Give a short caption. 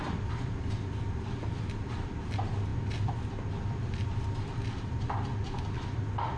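Chef's knife chopping green leaves on a cutting board.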